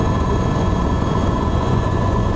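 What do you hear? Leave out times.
Steady engine drone heard from inside a small sightseeing aircraft's cabin, holding one even pitch with several steady tones over a low hum.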